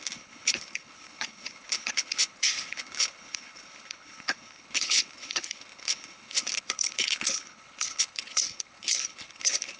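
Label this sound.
wood chopping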